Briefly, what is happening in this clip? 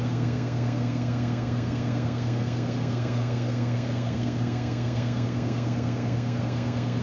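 Aquarium pump humming steadily, a low, even drone with a wash of moving water over it.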